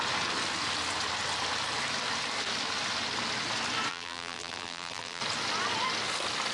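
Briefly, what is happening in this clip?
Crickets deep-frying in a metal basin of hot oil: a steady sizzle and bubbling, with a few short clicks.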